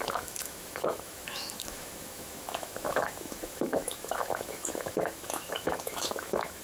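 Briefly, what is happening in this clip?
A person gulping down an iced rose-syrup drink from a glass mug, close to the microphone.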